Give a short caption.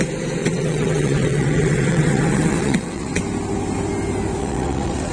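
Locomotive-hauled passenger coaches rolling past at close range.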